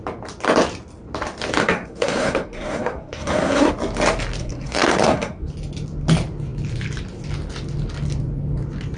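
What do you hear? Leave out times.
Cardboard box flaps, a foam packing insert and a plastic-wrapped parts bag being handled during unboxing.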